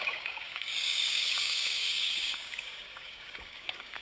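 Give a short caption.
A scuba diver breathing through a regulator underwater.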